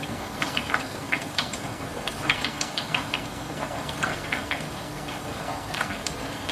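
A man chugging malt liquor from an upturned 40-ounce glass bottle: irregular quick gulps and the liquid glugging in the bottle, several small clicks a second.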